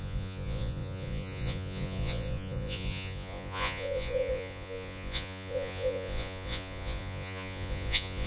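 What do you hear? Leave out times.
Knife chopping onion in an enamel plate.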